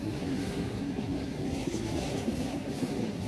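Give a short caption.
CSX double-stack intermodal freight train passing.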